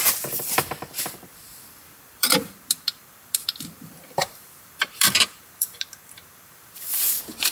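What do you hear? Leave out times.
Rustling and scraping of fabric and gear being handled and fitted in place.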